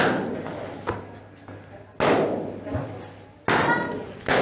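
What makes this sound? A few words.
balloon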